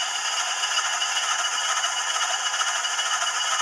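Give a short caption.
Athearn HO-scale rotary snowplow model running on the track: its small electric motor and rubber-belt drive turning the rotor with a steady rattling whir while it is run in, along with the DCC sound decoder's engine sound from its tiny speaker.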